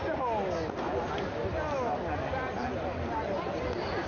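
Background chatter of several voices in a large sports hall, with a sharp knock about a second in.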